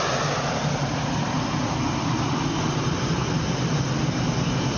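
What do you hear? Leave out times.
Swiss Air Force F/A-18 Hornet fighters taxiing past, their twin General Electric F404 turbofans running at taxi power with a high whine over a rumble.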